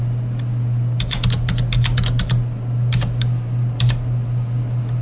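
Keystrokes on a computer keyboard as digits of an IP address are typed in: a quick run of key clicks about a second in, then a few single taps, over a steady low hum.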